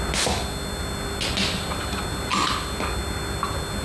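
Ring-pull tab of an unshaken, chilled aluminium drink can being levered up, giving a few sharp clicks over about three seconds, the loudest about two seconds in as the can is cracked open.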